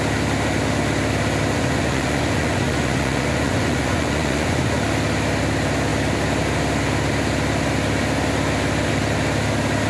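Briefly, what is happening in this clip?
Van's RV-7A light single-engine propeller plane in flight: a steady, unchanging drone of engine and propeller with rushing air.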